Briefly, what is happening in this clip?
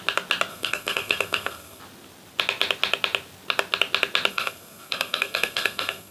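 Typing on a mechanical keyboard fitted with stock KTT Red Wine linear switches and Cherry-profile keycaps. It starts with a few scattered keystrokes.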